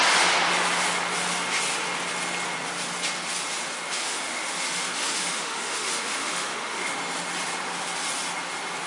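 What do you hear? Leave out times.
Steady low hum and rushing noise of a ferry's machinery heard inside the ship.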